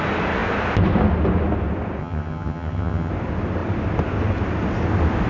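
A single sharp firework bang about half a second in, followed by a few faint, distant pops. Under it runs a steady low background rumble.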